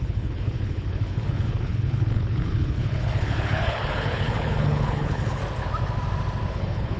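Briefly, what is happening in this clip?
Steady low rumble of riding a Yamaha Aerox scooter slowly along a street: wind and engine noise on the microphone, with passing traffic swelling several times.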